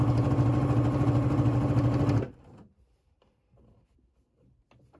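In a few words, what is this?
sewing machine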